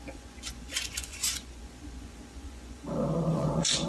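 A few faint scratchy clicks, then near the end a dog's low, rough growl lasting about a second, a reaction to something it senses outside.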